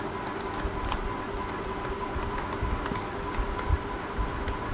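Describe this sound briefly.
Typing on a computer keyboard: irregular key clicks, over a faint steady hum.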